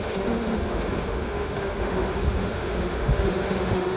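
Honey bees buzzing steadily around a brood frame lifted from an open hive. A low bump comes near the end.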